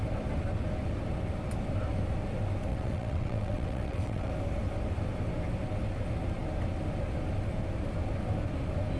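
Steady cabin noise inside an Airbus A380 during its descent: the even roar of engines and airflow heard through the fuselage, deep and unchanging.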